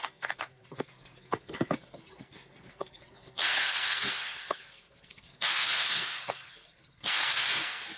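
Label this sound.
power drill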